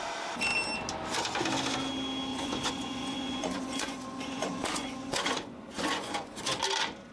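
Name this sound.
wood pieces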